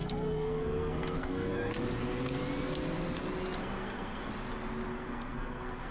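A car driving off: its engine rises in pitch as it speeds up over the first few seconds, then settles into a steady rush of road noise.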